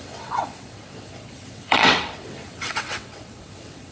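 An egg knocked against the rim of a glass mixing bowl to crack it: one sharp clink about two seconds in, then a few faint taps near the end.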